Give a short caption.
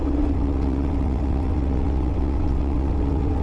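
1998 JCB 803Plus mini excavator's diesel engine running steadily at working revs, with small dips and rises in pitch as the hydraulics dig and load spoil.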